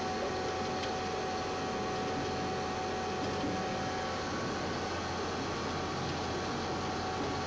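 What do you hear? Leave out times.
Heavy machinery running steadily and loudly.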